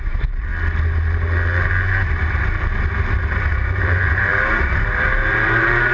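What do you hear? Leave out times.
Rotax Senior Max 125 cc two-stroke kart engine heard from onboard at racing speed, its pitch rising and falling several times as it accelerates out of corners and slows into them.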